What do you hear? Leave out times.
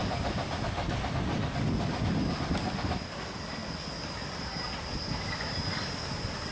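Narrow-gauge train of open wooden passenger carriages clattering over the rail joints as it passes and draws away.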